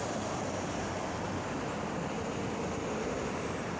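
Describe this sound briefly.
Steady roar of highway traffic with no clear engine note, swelling and easing a few times.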